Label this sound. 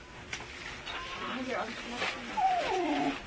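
dog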